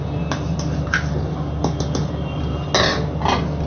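Kitchen utensils and pans clinking and clattering: a handful of short sharp clinks, the loudest about three seconds in, over a steady low hum.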